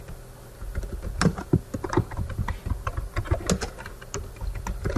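Computer keyboard being typed on: a quick, irregular run of key clicks starting about a second in.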